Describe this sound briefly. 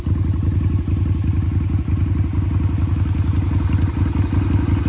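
Water pouring over a small concrete check dam into the stream below, a loud, steady low rumble.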